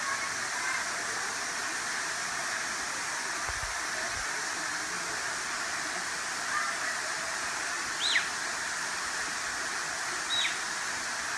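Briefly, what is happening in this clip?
Tall waterfall falling freely onto rocks: a steady, even rush of water.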